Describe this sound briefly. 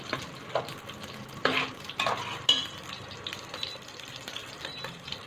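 Tempering of seeds, garlic and dried red chillies crackling and popping in hot oil.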